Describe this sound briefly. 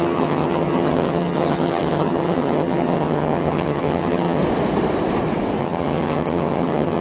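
Surf washing over and around shore rocks: a steady rush of sea water.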